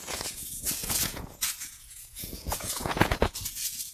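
Plastic bubble wrap crinkling and rustling as it is pulled apart and unwound by hand, with a denser run of crackles near the end.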